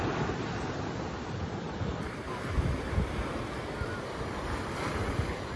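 Small waves washing up and breaking on a sandy beach, with wind blowing on the microphone and a couple of low bumps from it about two and a half seconds in.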